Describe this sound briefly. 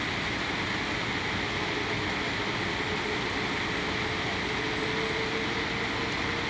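Steady cabin noise inside a Boeing 787 Dreamliner on approach: the even rush of engines and airflow.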